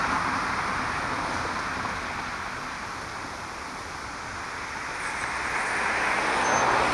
Roesels bush cricket on verge
Hertfordshire, UK, 16 August 2010, 10:53